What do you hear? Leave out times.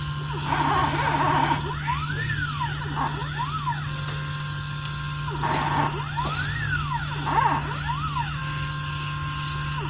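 Stepper motors of a small homemade CNC pen plotter whining as the pen traces PCB tracks, the pitch rising and falling in repeated arcs as the axes speed up and slow down, over a steady low hum.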